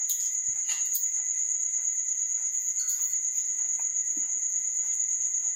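Steady high-pitched trilling of crickets that never lets up, with a few faint light clicks of vegetable slices being handled and set down.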